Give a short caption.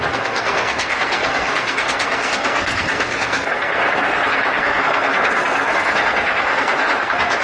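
4-8-4 steam locomotives working upgrade, a dense rapid stream of exhaust beats and train running noise.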